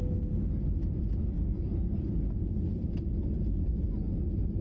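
Loud, steady low rumble inside the cabin of a Go First Airbus airliner on the runway: engine and rolling noise. A brief steady tone sounds right at the start.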